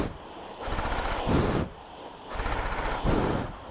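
High-pressure jet-wash lance spraying water onto a motorcycle, a loud hissing, spattering rush that swells and fades about every one and a half seconds as the jet moves over the bike.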